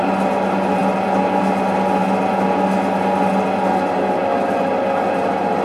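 Steady machine hum and whine from the swirling-pipe rig's drive machinery, which turns the pipe section, with a low hum and several held higher tones over a steady hiss.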